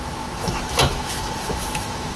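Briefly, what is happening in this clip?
Socket ratchet wrench clicking in short runs, tightening the steering wheel retaining nut, with scattered knocks of the tool between strokes.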